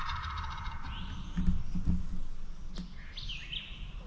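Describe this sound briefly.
Wild turkey calling back and forth with a gobbler.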